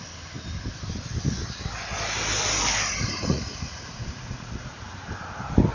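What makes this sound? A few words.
car traffic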